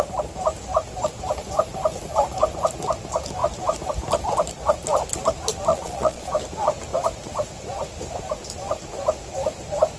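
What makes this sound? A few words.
duck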